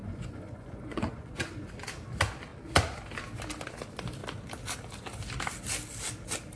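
Chili seasoning packets being torn open and emptied into the pan: irregular light crinkles, taps and clicks, a few sharper ones about a second and a half and two and a half seconds in.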